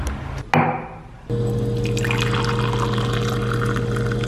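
Two sharp clicks, then a stream of water poured into a ceramic mug holding a tea bag. The pour sets in about one and a half seconds in and runs on steadily, over a steady low hum.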